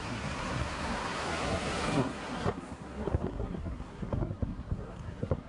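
Wind gusting over the camera microphone, a loud rushing noise that builds and then cuts off suddenly about two seconds in, followed by lower street rumble with scattered short knocks and handling noise.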